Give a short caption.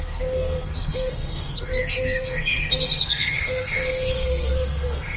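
Several songbirds singing at once, a dense mix of quick high chirps and trills, over a steady low rumble.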